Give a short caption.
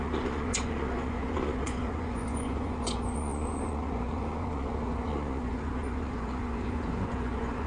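Close-miked eating sounds: a person chewing fried chicken wing and rice eaten by hand.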